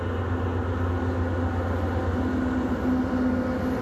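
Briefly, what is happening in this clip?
Twin-section 2TE116U diesel locomotive with 16-cylinder diesel engines pulling a loaded coal freight train, running steadily under power and growing louder as it approaches and reaches the listener.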